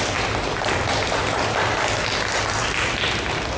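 Audience applauding, many quick hand claps that taper off a little near the end.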